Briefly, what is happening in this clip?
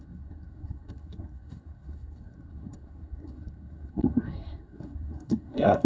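Cedar boards and rails handled on a wooden workbench: a few sharp knocks.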